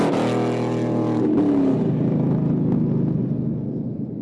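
383 cubic-inch stroker V8 with a Borla ATAK stainless muffler, exhaust note climbing in pitch under acceleration. About two seconds in it drops to a lower rumble and fades away.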